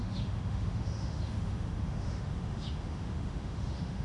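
Birds calling, a handful of short high chirps that fall in pitch, over a steady low rumble.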